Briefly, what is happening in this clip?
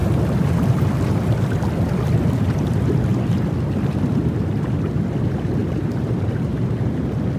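Steady rush of outdoor swimming-pool water with a low rumble underneath.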